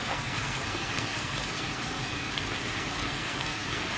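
A saucepan of water at a rolling boil on a gas burner, bubbling steadily.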